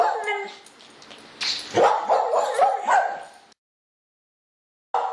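Dog barking and yipping in quick runs, cut off abruptly for about a second and a half before the barking starts again.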